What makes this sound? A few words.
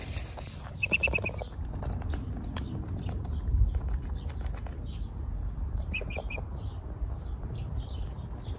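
bird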